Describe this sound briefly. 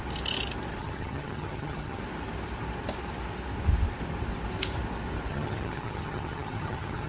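Bamboo reed pen scratching on paper in short, separate strokes, about a dozen spread unevenly, over a steady low rumble.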